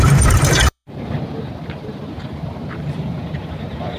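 Driving noise of a truck on a gravel road, heard from inside the cab, cut off abruptly about a second in. After that there is only a faint, even outdoor background with a low hum.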